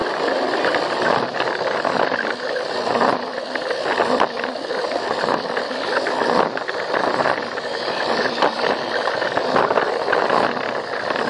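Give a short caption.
Plarail toy train's small battery motor running and its plastic wheels rolling along plastic track, heard from a camera riding on the train, with frequent irregular clicks as it passes over the track joints.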